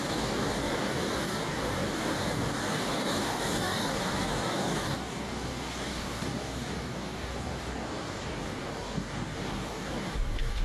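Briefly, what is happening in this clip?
Heavy storm surf breaking and washing over rocks below sea cliffs: a steady rush of churning water.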